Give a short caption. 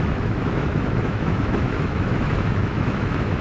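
Kawasaki Concours motorcycle's inline-four engine running at a steady highway cruise, a low even hum under heavy wind rush on the helmet-mounted microphone.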